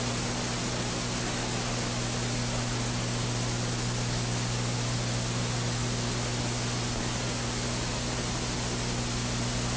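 Steady hiss with a low, even hum and no other sound: the background noise of an old 1940s film soundtrack.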